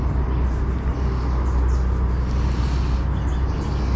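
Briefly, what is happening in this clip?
Steady low rumble with a constant low hum throughout, and a few faint high bird chirps.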